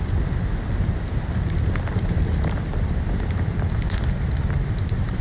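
Campfire embers crackling, with sharp pops at irregular intervals over a steady low rumble; the loudest pop comes about two-thirds of the way through.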